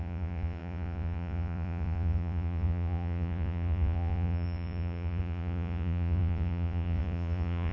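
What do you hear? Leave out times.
Street traffic passing close by.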